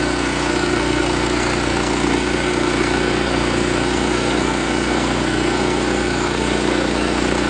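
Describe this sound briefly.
Sawmill's gas engine running at a steady speed.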